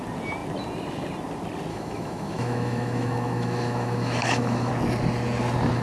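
A boat motor starts about two and a half seconds in and runs with a steady hum. A single sharp click sounds about a second and a half later.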